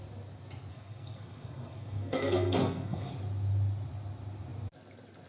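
Glass pot lid handled on a stainless steel cooking pot, clinking sharply against the metal rim several times about two seconds in, over a steady low hum.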